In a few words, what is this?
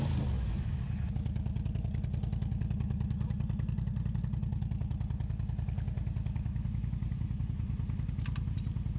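ATV engine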